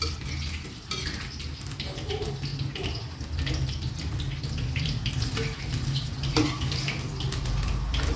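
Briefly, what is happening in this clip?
Food frying in a metal wok on a gas stove, stirred and scraped with a metal spatula.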